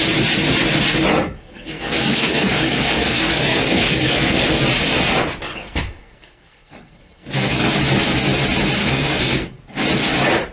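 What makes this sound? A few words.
sanding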